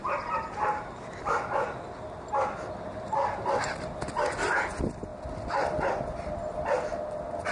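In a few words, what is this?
dog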